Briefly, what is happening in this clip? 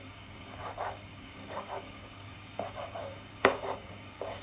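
Knife work on a cutting board.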